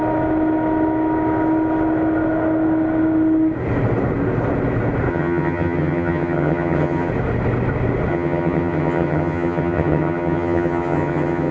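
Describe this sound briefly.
Sendai Subway Namboku Line 1000 series car running, heard from inside: a steady rumble of wheels on rail, with a constant-pitch whine from its Mitsubishi IGBT-VVVF traction equipment.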